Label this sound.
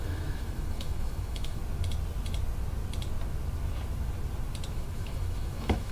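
keyboard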